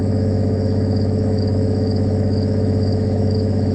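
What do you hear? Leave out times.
A steady low hum with a high, evenly pulsing chirr of insects over it. No bird call is heard.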